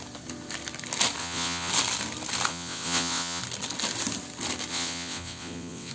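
Rapid crackling and clicking from a wok of water at the boil as a dry block of instant noodles goes in and loose crumbs are shaken in from its packet.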